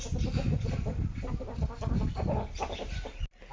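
Chickens clucking in a low, busy run of pulses. About three and a half seconds in, the sound cuts out briefly, then a higher, drawn-out bird call begins.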